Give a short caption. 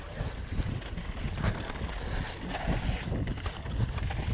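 Downhill mountain bike ridden fast over rough ground: wind buffeting the camera microphone, with a constant clatter of knocks and thumps from tyres, chain and frame over the bumps.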